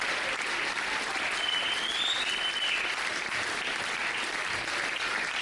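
Audience applauding steadily, with a brief high whistle rising and falling over the clapping about one and a half seconds in.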